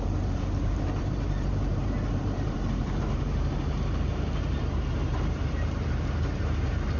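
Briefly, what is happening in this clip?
Punni combine harvester running at work, its engine, cutter bar and threshing drum cutting and threshing mustard crop in a loud, steady drone with a constant low hum.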